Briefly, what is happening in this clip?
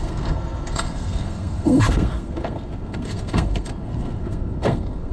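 The door handle and latch of a 1993 Volvo 850's door click as the door is pulled open.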